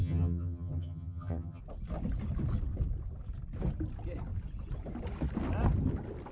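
Wind and sea noise on a small fishing boat: a dense, uneven low rumble of wind buffeting the microphone and water against the hull, with brief faint voices in the background.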